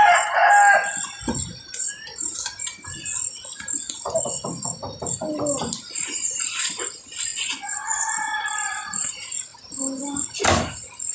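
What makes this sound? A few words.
rooster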